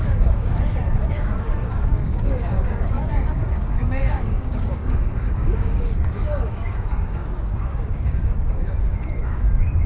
中山美術公園, Taipei City - Walking through the park
Walking through the park, Environmental sounds, Traffic Sound, Tourist, Clammy cloudy, Binaural recordings, Zoom H4n+ Soundman OKM II
10 February 2014, 15:51